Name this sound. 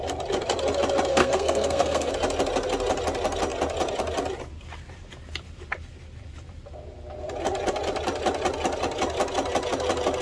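sewing machine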